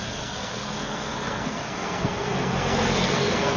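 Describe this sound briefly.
A car passing along the street.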